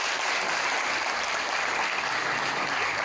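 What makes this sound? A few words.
applause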